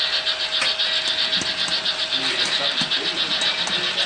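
Sound-equipped On30 model steam locomotive running, its speaker giving a fast, even steam chuff.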